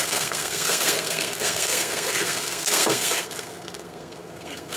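A clear plastic packaging bag crinkling as it is handled, with one louder, sharp crackle about three seconds in, then quieter near the end.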